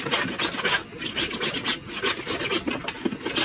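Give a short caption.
Hand edge tool shaving a thin walnut rod: repeated scraping strokes along the wood.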